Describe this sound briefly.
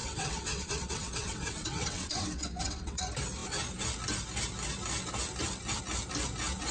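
A wire whisk is stirring thick barbecue sauce in a stainless steel saucepan.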